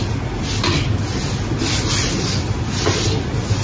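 Metal wok spatula scraping and tossing noodles and vegetables around a wok, with sharper scrapes about a second in and again about three seconds in, over a steady low rumble.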